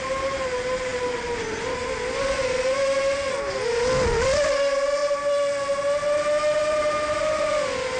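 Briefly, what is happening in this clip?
Brushless motors of an Emax 250 racing quadcopter (Sunnysky 2204 2300kv motors on 3S with 5040 props), heard from the onboard camera, whining at a steady pitch that shifts with throttle.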